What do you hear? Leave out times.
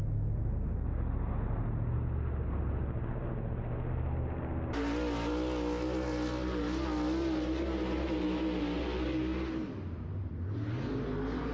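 Dirt late model race car's V8 engine running hard on hot laps around a dirt oval.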